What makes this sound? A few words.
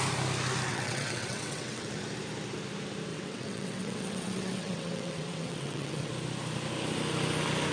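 vehicle engine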